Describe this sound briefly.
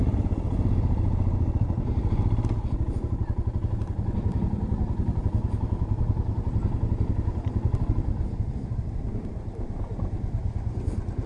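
Motorcycle engine running steadily, heard close up as a low, rapid pulsing rumble.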